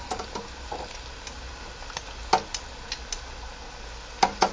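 Breaded bacon deep-frying in hot oil, a steady sizzle. Metal tongs click against the fryer basket as the pieces are moved, with a louder click about halfway and a quick run of clicks near the end.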